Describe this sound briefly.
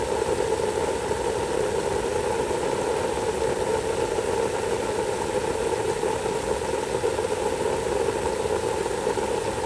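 Garden hose spraying a steady stream of water onto soaked wood mulch, an unbroken even spray.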